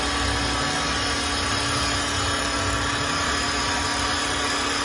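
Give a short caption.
CNC wood lathe running, spinning and cutting a wooden workpiece: a steady machine whine over a haze of cutting noise.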